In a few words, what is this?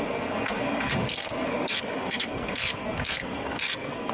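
ratchet wrench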